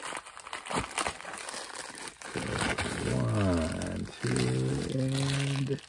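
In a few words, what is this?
packaging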